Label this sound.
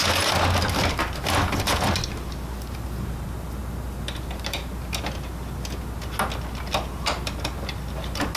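printer parts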